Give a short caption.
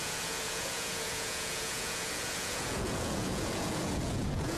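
Dirt-track race car engine heard from inside the cockpit. It rumbles low at slow speed.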